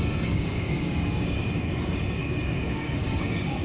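Cabin noise inside a Boeing 787 Dreamliner on the runway at landing: a steady, loud low rumble.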